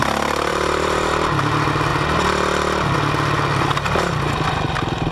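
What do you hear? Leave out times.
Yamaha YZ450's single-cylinder four-stroke engine heard up close from the bike itself, revving up and dropping off again and again as the rider accelerates and backs off.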